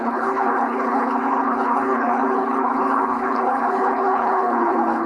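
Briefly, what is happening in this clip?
Chime steam whistle of a Delaware & Hudson K62 class 4-8-4 steam locomotive, blowing long drawn-out blasts of several notes sounding together.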